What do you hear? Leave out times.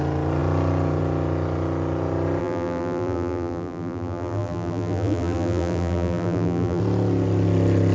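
Racing jet boat engine running hard, revving up and down as it is throttled through a sharp turn, with a rush of spraying water during the turn.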